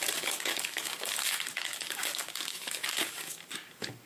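Foil booster-pack wrapper crinkling as trading cards are pulled out of the torn pack by hand: a dense run of crackles that thins out near the end.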